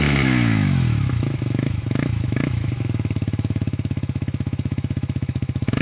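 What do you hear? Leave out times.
2012 KTM Duke 125's single-cylinder four-stroke engine, breathing through its modified stock exhaust, starts up and idles steadily.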